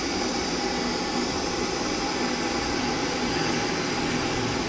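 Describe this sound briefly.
Handheld propane-butane torch burning steadily, its flame making a continuous rushing hiss close by as it heats the thick section of a die-cast zinc part before brazing.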